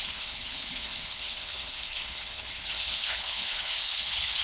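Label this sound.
frying oil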